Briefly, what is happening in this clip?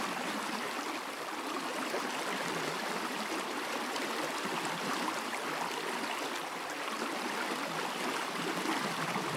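Niagara Falls: a steady rush of falling water, an even hiss with no breaks.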